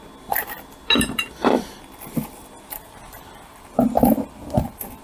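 A string of light, irregular clicks, knocks and clinks of hard plastic and metal parts being handled as a solder spool holder is set onto the top mount of a portable soldering station.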